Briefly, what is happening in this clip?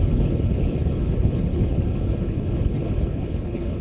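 Wind rushing over a bike-mounted camera's microphone while a mountain bike rolls along tarmac: a steady low rumble.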